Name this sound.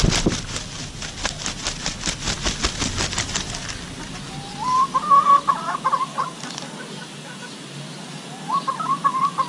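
rooster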